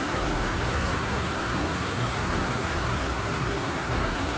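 Rain on a metal barn roof, heard from inside as a steady hiss that is kind of loud.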